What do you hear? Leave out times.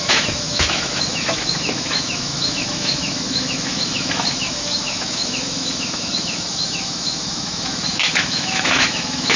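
Steady high insect drone with a quick, repeated chirping call over it, and scattered sharp clicks and knocks of handwork.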